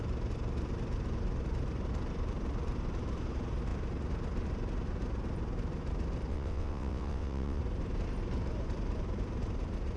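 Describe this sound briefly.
Husqvarna WRE 125's two-stroke single-cylinder engine under way with its revs falling as the bike slows.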